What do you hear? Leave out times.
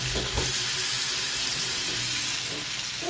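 Liver and tomatoes sizzling steadily in an aluminium pan on a gas burner.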